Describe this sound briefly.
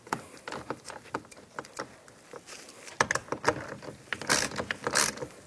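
Hand socket ratchet clicking in runs of quick strokes as screws are tightened down; a long run first, a pause with only small clicks.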